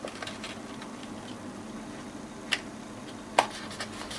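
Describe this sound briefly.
Hands handling and pressing cardstock and paper pieces.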